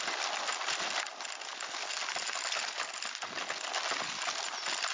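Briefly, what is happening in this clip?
Bicycle riding over a rough dirt track: tyre noise on the ground with constant small rattles and clicks from the bike and its bouncing camera boom.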